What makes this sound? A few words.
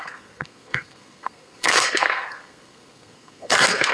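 rifle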